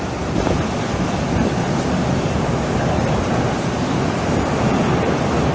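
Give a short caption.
Strong storm wind rushing across the microphone, a steady loud noise as the tornado passes.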